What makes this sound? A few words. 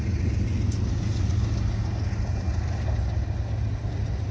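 freight train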